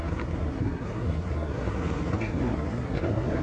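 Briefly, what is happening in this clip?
Train heard from on board as it pulls away from a station and picks up speed: running noise growing gradually louder.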